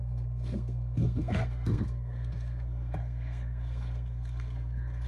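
A Cane Corso giving a quick run of short, deep, growly barks in play, about one to two seconds in, over a steady low rumble.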